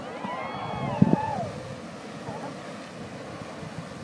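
Grand Geyser erupting: a steady rush of water and steam. Over it, several onlookers cheer and whoop with rising and falling voices in the first second or two, when it is loudest.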